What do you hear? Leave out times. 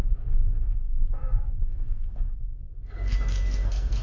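Low, steady rumble of a car driving slowly up a ramp and onto a ferry's vehicle deck, heard from inside the cabin.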